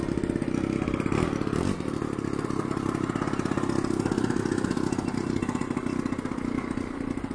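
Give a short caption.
Small engine of a radio-controlled model airplane idling on the ground before takeoff, giving a steady, fast buzzing pulse.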